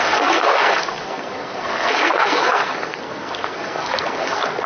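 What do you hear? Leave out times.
Small waves breaking and washing up a sandy beach.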